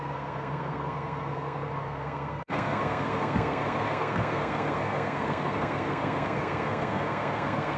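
Fire ladder truck's diesel engine idling with a steady hum. It cuts out for an instant about two and a half seconds in, then comes back louder and closer.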